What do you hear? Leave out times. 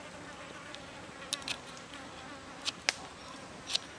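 Cleaver blade knocking on a wooden stump chopping block in irregular sharp taps as it slices garlic, shallot and chili. A steady insect buzz runs underneath.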